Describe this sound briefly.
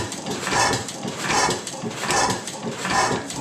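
6 HP Otto sideshaft hit-and-miss gas engine running.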